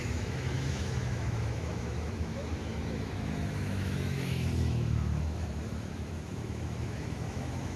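Steady low rumble of a river in flood rushing past, mixed with road traffic.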